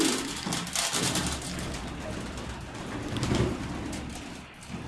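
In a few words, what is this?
pigeon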